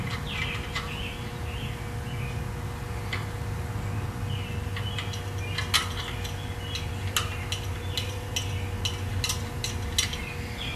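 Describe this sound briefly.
Scattered small metallic clicks and taps as mounting screws are started by hand to fit a voltage regulator to its bracket.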